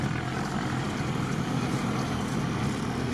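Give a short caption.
Off-road 4x4's engine running steadily while the vehicle drives along a dirt forest track, with the noise of the ride.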